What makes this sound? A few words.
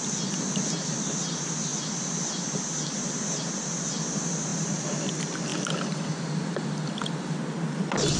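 paper packet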